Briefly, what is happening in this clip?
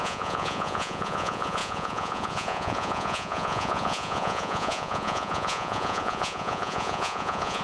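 Vintage stationary engines running together: a steady mechanical clatter with many sharp ticks.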